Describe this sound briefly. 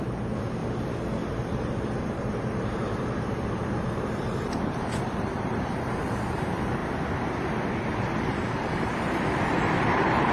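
Road traffic running steadily past, with two louder vehicle passes.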